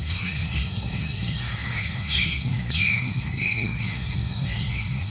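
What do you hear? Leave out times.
Forest ambience: insects trilling steadily, with scattered short bird chirps over it and a steady low rumble underneath.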